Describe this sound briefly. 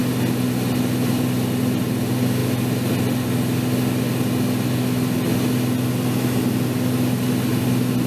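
Light piston aircraft engine and propeller droning steadily in cruise flight, heard from aboard the aircraft, with a deep even hum over a constant hiss and no change in pitch.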